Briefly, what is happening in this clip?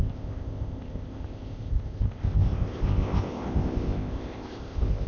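Sea waves washing against the rocks and concrete tetrapods of a breakwater.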